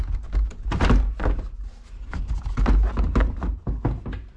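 Stock plastic air box of a Ford Bronco being tugged and rocked in its mounts, giving irregular hollow plastic thunks and knocks. It won't come free because a plastic push-pin clip underneath is still fastened.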